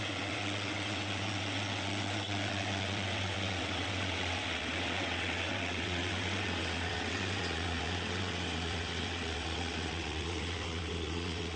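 Hino 500 FM 260 JW dump truck's diesel engine pulling up a climb as the truck passes close by: a loud, even, deep drone that holds steady throughout.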